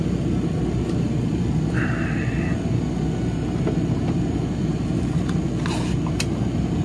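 Airbrush compressor running with a steady low hum. A brief higher hiss comes about two seconds in, and a single sharp click near the end.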